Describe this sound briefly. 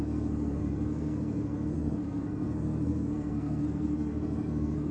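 Yamaha WaveRunner jetski engine running steadily under way, a constant low drone that hardly changes in pitch or level.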